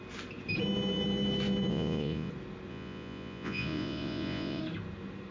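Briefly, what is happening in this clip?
CO2 laser engraver's gantry travelling off the work after a pass, its stepper motors giving two short steady whines.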